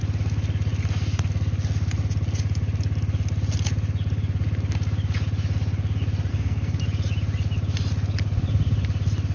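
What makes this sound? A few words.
paper bag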